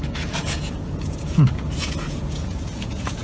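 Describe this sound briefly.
Soft rustling and rubbing of a paper napkin being handled.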